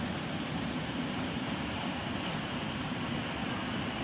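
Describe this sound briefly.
Water rushing along a narrow walled canal, a steady, even noise with no breaks.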